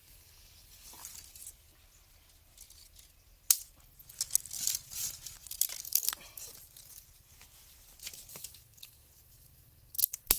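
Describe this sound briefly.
Dry sticks and twigs being snapped and rustled while they are laid as kindling in a brick cooking stove.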